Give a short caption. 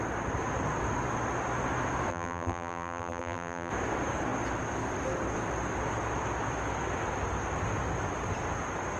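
GE diesel locomotives led by a CW40-8 (Dash 8-40CW) approaching under power, a steady low engine drone.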